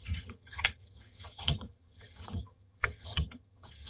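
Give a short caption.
Metal parts of an ice cream maker's gear frame being handled and fitted together.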